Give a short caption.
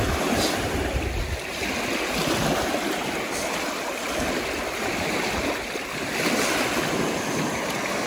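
Small lake waves washing and breaking on the shore, a steady rush of surf. Wind buffets the microphone now and then.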